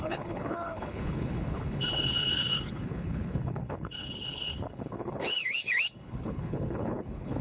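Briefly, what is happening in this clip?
Wind buffeting the microphone over the running engine and road noise of a motorbike being ridden.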